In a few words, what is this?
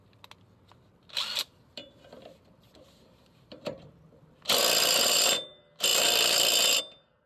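impact driver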